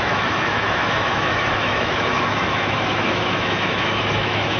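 Several model trains running on a layout: the steady mechanical noise of their small electric motors, gearing and wheels rolling on the track.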